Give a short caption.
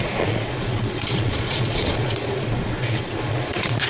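A rolled paper collectible leaflet from a Yowie egg being handled and unrolled by fingers.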